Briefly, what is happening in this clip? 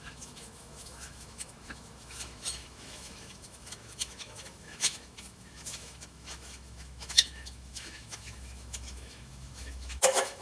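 Hand and tool handling noises while the drain plug is refitted under a motorcycle engine: scattered light clicks and taps.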